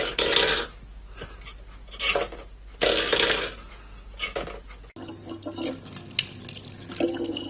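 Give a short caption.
Stainless-steel bowl pushed by a cat's paw, scraping and clattering on a wooden floor in a string of short, irregular bursts.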